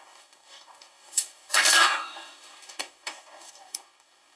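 Steel blacksmithing tools clinking against the anvil and scroll jig as a hot bar is bent into a scroll: a sharp click, then a louder clang that rings for about half a second, then a few lighter clinks.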